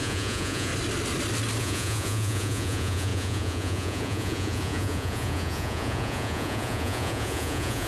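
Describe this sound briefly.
Freight train cars rolling past: a steady low rumble of steel wheels on rail from double-stack container cars and trailer-carrying flatcars going by.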